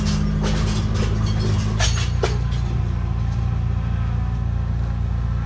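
Heavy-equipment diesel engine running steadily under load, its note changing about two seconds in, with scattered knocks and a sharp clank over the first two seconds.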